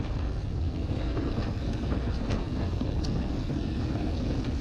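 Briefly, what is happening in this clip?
Wind rushing over the microphone of a camera on a mountain bike riding down a trail. Tyre noise and scattered small clicks and rattles run under the wind.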